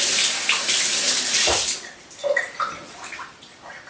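Kitchen tap running as a cedar branch is rinsed under it, the water splashing steadily until it shuts off about two seconds in. A few faint light knocks follow as the wet branch is handled.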